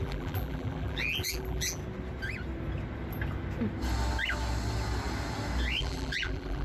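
Cockatiels chirping: a handful of short, sharp calls about a second apart, some sweeping up in pitch and some down, over a low steady hum.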